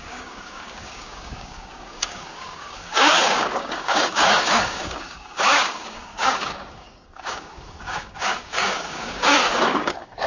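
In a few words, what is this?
RC truck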